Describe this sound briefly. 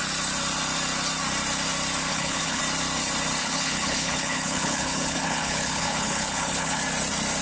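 Walk-behind rotary tiller's small engine running steadily under load as its tines churn dry soil.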